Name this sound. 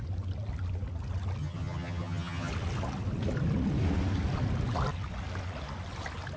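sea waves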